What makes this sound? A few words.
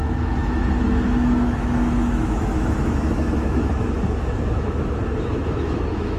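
freight train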